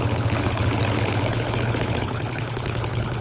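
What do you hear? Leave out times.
Automatic awning sewing machine with a Dürkopp Adler M-Type industrial sewing head.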